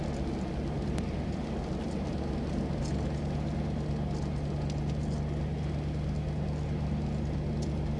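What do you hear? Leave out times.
A car's engine and road noise heard from inside the cabin while driving on a snow-covered road.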